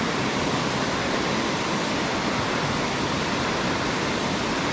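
Steady rush of river water pouring over a low rocky ledge: an even, unbroken hiss.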